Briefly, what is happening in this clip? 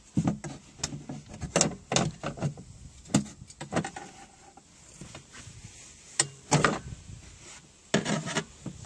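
Clusters of sharp knocks, clicks and scraping inside a car door as the exterior door-release cable is worked off its bracket.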